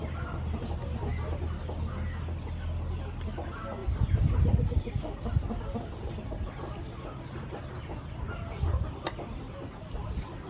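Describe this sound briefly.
Chickens clucking in the background, mixed with the light clicks of a kitchen knife slicing pineapple on a wooden cutting board.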